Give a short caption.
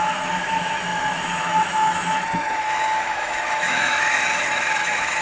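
Milling machine running with a steady motor whine while a long drill bit cuts down through a metal workpiece.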